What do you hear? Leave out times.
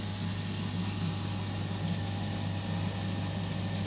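Reef aquarium pumps and running water.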